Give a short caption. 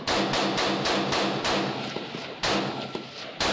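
AR-15 rifle fired in rapid semi-automatic succession.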